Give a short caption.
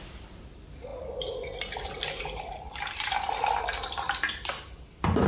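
Water pouring from an electric kettle into a stainless steel mug.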